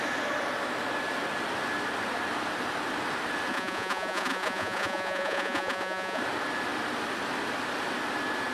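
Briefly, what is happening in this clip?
Twist and Sun pendulum amusement ride running with its loaded gondola swinging: a steady mechanical rush with a faint high whine over it.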